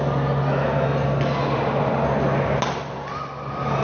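Badminton hall ambience: a steady babble of spectators and players over a constant low hum, with two sharp knocks of rackets striking shuttlecocks, the second one, near three seconds in, the loudest.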